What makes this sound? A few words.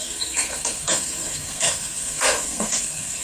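kitchen utensils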